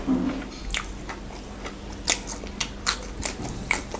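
A person chewing a mouthful of food close to the microphone, with wet mouth clicks and smacks that come thicker in the second half.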